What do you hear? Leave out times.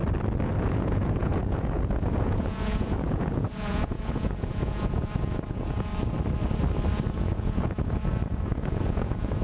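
Multirotor drone's motors and propellers running, heard through its onboard camera microphone with heavy wind rush over the mic. The motor tone wavers and shifts in pitch a few times as the craft manoeuvres.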